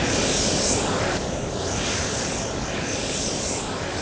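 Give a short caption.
Jet engine of the nEUROn unmanned combat aircraft, a Rolls-Royce Turbomeca Adour turbofan, running as the aircraft rolls along the runway. It is a steady rushing noise with a high hiss that swells and fades several times.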